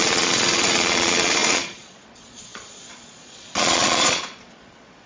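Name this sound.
impact wrench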